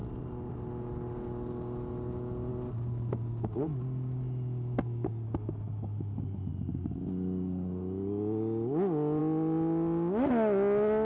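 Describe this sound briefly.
Yamaha MT-09 SP's three-cylinder engine through an Akrapovic Carbon Racing-Line exhaust with the dB killer out, under way.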